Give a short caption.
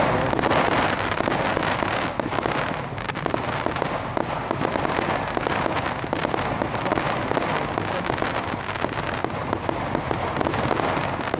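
Fireworks display: a dense, unbroken run of bangs, pops and crackles from many shells and comets bursting at once, the reports overlapping so closely that they form a constant crackle.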